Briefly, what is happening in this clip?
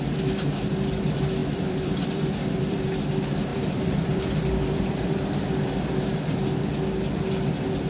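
Kitchen range hood extractor fan running steadily with a constant hum, over the hiss of food frying in a pan.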